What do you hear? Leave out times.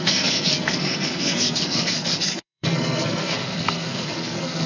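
Plastic spreader and fingertips rubbing and smoothing a thin coat of paste over a car's sheet-metal panel, with scratchy strokes over a steady hum, broken by three brief silent gaps.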